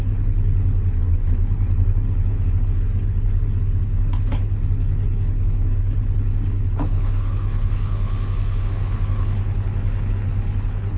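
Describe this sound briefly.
Steady low rumble of a car, heard from inside the cabin.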